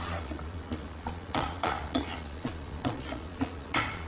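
A metal spatula scraping and knocking against a nonstick frying pan as a tomato-onion masala is stirred and pressed, with a low sizzle of the frying spices under it. Several sharp knocks stand out, the loudest about a second and a half, two seconds and four seconds in. The masala is being fried until it releases oil.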